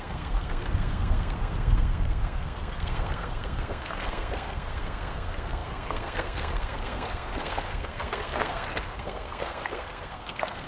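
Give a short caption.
Water rushing and splashing along a passing container ship's hull and bow wave, over a low rumble that swells and eases.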